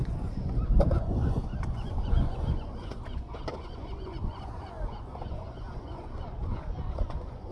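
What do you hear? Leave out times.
Skateboard wheels rolling and carving on the concrete of a skatepark bowl.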